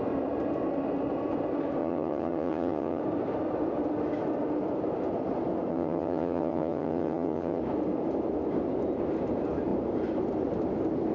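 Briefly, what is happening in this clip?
Historic Sprague-Thomson Paris metro train running through a tunnel, heard from inside the car: a loud, steady rolling noise with a whine held over it.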